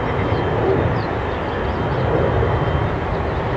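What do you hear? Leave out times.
Steady rumble of distant jet aircraft at the airport.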